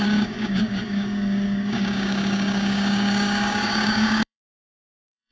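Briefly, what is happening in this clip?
Radical SR3 race car's motorcycle-derived four-cylinder engine on a lap.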